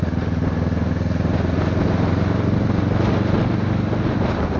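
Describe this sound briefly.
Sport motorcycle engine and exhaust running under way, heard from the rider's seat.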